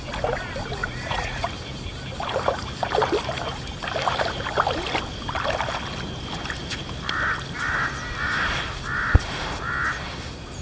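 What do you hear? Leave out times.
Birds calling again and again in short, arching calls.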